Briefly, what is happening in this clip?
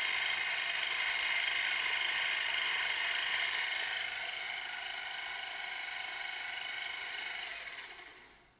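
Small milling machine running, its spindle whining steadily while an end mill cuts into a stepper motor.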